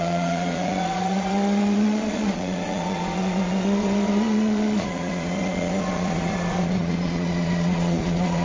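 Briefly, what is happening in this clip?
Hyundai i30 N TCR race car's 2.0-litre turbocharged four-cylinder engine at high revs under hard acceleration, heard from inside the cockpit.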